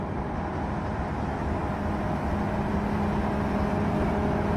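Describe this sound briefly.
CLAAS Lexion 780 combine harvester running steadily while cutting oilseed rape: a constant heavy machine drone with a few held tones.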